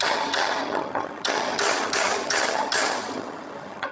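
Claw hammer tapping a wooden muntin bar down into an intersecting half-lap miter joint, seating the snug joint. There is a run of about nine sharp taps, roughly three a second, then a pause and one more tap near the end.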